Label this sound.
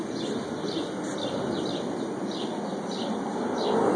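jet aircraft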